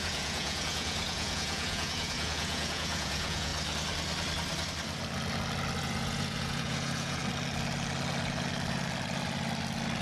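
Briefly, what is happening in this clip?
Chevrolet V8 engine swapped into a Farmall tractor, running steadily near idle as the tractor moves off.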